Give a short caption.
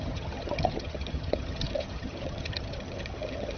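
Underwater sound picked up by a GoPro in its waterproof housing: muffled sloshing and gurgling water, with many scattered small clicks and crackles throughout.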